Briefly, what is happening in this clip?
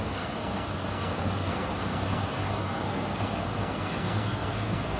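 Ford F-150's engine idling steadily while it warms up to full operating temperature after an automatic transmission oil and filter change, a low even hum in a reverberant workshop. A few short sharp clacks stand out.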